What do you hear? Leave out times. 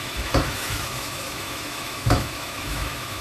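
Sugary orange sauce bubbling and sizzling in a nonstick wok as it reduces down to thicken.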